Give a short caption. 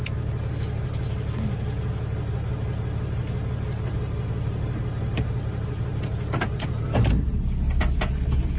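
Vehicle engine and road rumble heard from inside the cabin while driving a dirt track, steady and low.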